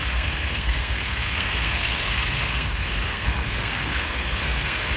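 Sliced onions and chopped tomato frying in mustard oil in a wok, a steady sizzling hiss as a silicone spatula stirs them, with a low rumble underneath.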